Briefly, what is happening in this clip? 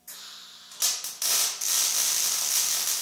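MIG welder laying weld beads on a steel chassis frame.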